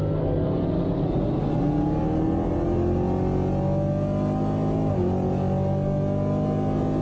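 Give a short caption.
Car engine under hard, full-throttle acceleration, heard from inside the cabin.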